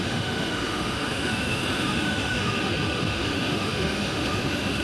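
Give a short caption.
Steam locomotive 90775, a WD Austerity 2-10-0, drifting in slowly with a steady hiss of steam that grows gradually louder.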